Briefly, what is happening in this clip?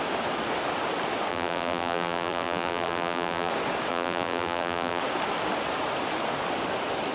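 Shallow, rocky river running over stones: a steady rush of water.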